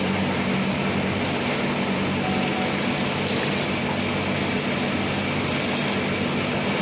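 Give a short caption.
Steady background noise, an even hiss with a low hum and no distinct events.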